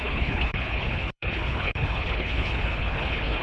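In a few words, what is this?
freight train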